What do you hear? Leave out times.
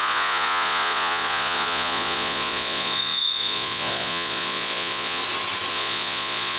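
2011 Mustang GT running on a chassis dyno: a steady, loud rushing of the rear tyres spinning on the rollers.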